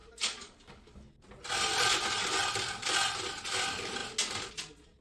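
Chain hoist's chain clattering through the block as it is hauled, lowering a transformer's core and coils into its round tank: a short rattle near the start, then a longer run of clatter for about three seconds.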